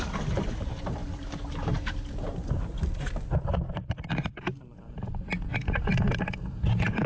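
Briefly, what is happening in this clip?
Knocking and clattering aboard a small fishing boat over a low steady hum.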